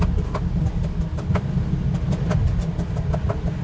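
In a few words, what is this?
watch movement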